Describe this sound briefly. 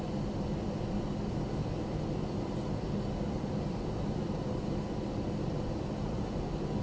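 Cabin noise inside an Airbus A321-231 taxiing with its IAE V2500 turbofans at low power: a steady low rumble with a constant hum.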